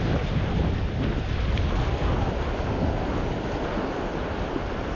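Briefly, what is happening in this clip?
Waves breaking and washing on a beach, with wind buffeting the microphone as a steady low rumble.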